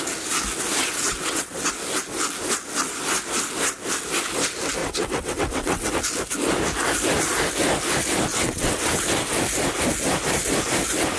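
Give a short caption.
Dry uncooked rice in a plastic bucket rustling and crackling as hands dig, grip and twist through the grains: a dense, continuous grainy rustle made of many small clicks of shifting rice.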